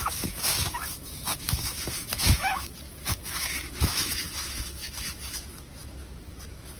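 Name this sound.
crochet yarn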